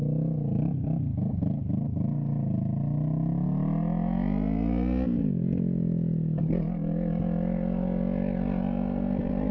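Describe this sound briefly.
Yamaha MT-03's parallel-twin engine running through a straight pipe with the muffler removed, being ridden and accelerated through the gears.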